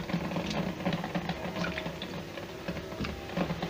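Wet cardoon pieces being taken from a bowl of water and dropped into a cooking pot: an irregular patter of small wet knocks and drips, with a steady low hum underneath.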